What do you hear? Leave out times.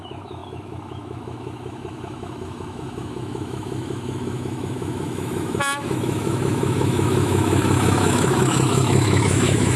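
Diesel locomotive hauling a freight train, approaching and passing beneath, its engine rumble growing steadily louder.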